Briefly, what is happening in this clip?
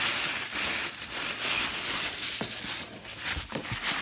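Foam packing peanuts rustling and shifting as a hand digs through them in a cardboard box, with a few sharp clicks and knocks.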